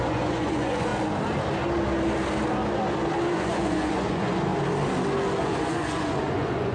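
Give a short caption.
A pack of super late model dirt-track race cars running at racing speed, their V8 engines loud and continuous, with the engine notes rising and falling as the cars go through the turns and pass by.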